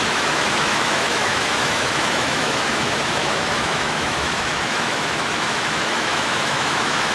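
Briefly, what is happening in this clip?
Lionel toy trains running on the layout's track: a steady rolling rush.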